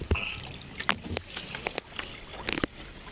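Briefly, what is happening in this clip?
Water lapping and slapping against a small outrigger boat's hull and bamboo float as it rocks on the swell, with scattered irregular knocks and a low rumble.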